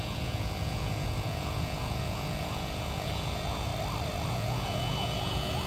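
Portable cordless tyre inflator's compressor running steadily as it pumps up a scooter tyre, the pressure reading climbing. From about halfway through, a warbling tone rises and falls two to three times a second over it.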